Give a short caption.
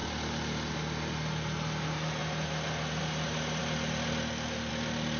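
Small vehicle's engine running steadily on the road, heard from inside its cramped passenger cab.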